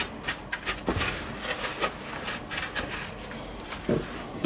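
A meatball being rolled by hand in dry panko breadcrumbs in a metal tray: irregular soft crunching and rustling of the crumbs, with one louder knock near the end.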